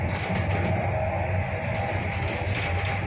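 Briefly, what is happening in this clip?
Shcherbinka (ShLZ) EcoMaks passenger elevator car travelling upward at 1.6 m/s, heard from inside the cab: a steady low hum with a dozen or so irregular light clicks.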